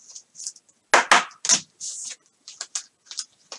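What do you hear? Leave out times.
Trading cards and card packs being handled: scattered light clicks and faint rustling.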